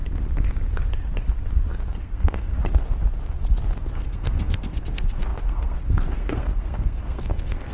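Small scissors snipping rapidly right at the microphone from about three and a half seconds in, a fast even run of crisp metallic clicks, about eight a second. Before that, scattered soft clicks over a low rumble from handling close to the mic.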